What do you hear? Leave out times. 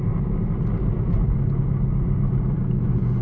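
Car being driven along a road, heard from inside the cabin: a steady low rumble of engine and tyre noise.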